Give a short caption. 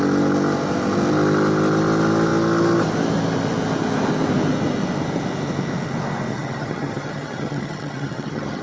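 Faired sport motorcycle being ridden.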